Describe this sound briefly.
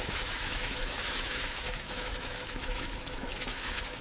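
Mountain bike tyres rolling over dry fallen leaves on a dirt trail, a steady crunching hiss, with a few thumps as the bike hits bumps.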